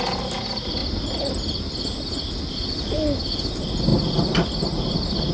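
Crickets chirping in a steady, evenly repeating pattern over a low background rumble.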